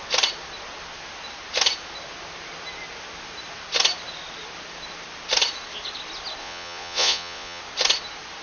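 Six sharp clicks at irregular intervals, each a quick double click, over a faint steady hiss.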